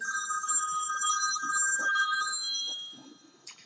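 Mobile phone ringtone going off: a chime of several steady high tones for about two and a half seconds, then fading away as the volume is turned down.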